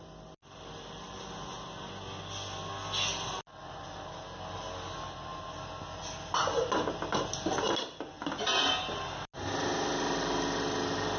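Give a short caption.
A steady electrical hum runs underneath.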